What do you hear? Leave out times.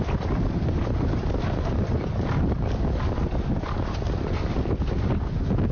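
Heavy, steady wind buffeting on a harness driver's helmet-camera microphone while the sulky travels at racing speed behind the horse on a dirt track.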